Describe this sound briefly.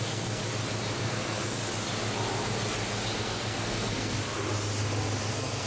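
Steady hiss of a compressed-air paint spray gun, with a low steady machine hum beneath it.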